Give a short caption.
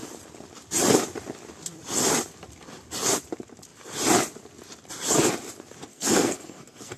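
A broom made of a bundle of dry stems sweeping across a canvas tent floor.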